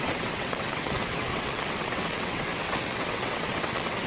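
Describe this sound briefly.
Steady rain falling on a wet, puddled dirt yard, an even hiss throughout.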